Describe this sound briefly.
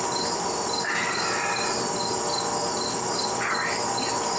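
Steady, pulsing chorus of crickets chirping at night.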